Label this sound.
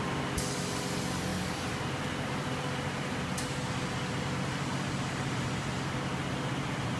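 tile press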